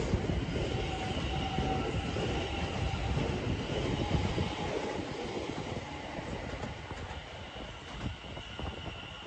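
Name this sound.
electric train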